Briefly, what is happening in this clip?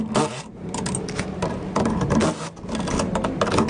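Irregular clanks, knocks and scrapes of hand tools and metal parts on a metal workbench as a Honda Civic manual transmission case is being taken apart.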